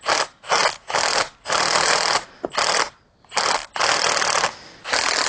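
Cordless impact gun hammering in about nine bursts, the later ones longer, as it undoes the Allen bolt in the bottom of a motorcycle front fork leg until the bolt breaks free.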